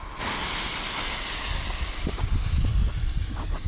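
Silver Spider fountain firework catching about half a second in and spraying sparks with a loud, steady hiss, with a few low pops beneath it in the second half.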